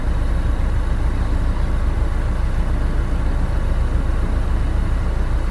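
Narrowboat's diesel engine running steadily under way, a constant low rumble.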